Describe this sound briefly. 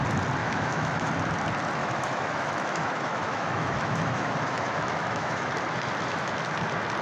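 Steady rain falling on trees and roofs, an even hiss with scattered faint drop ticks.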